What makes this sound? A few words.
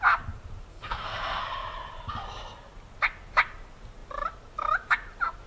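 turkey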